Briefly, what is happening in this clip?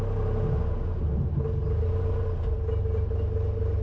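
Farm tractor engine running steadily under load while corn silage is dug out of the silo, with a steady whine over the engine.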